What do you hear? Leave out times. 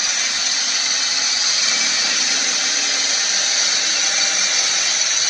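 Electric mixer running steadily, whisking egg whites into foam that is nearly ready.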